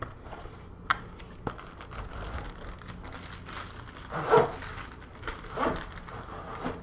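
Plastic wrapping crinkling and cardboard rustling as a bagged photo umbrella is slid out of a long cardboard box, with a few sharp taps of the box being handled.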